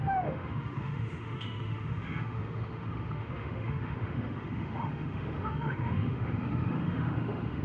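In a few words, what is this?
truck engine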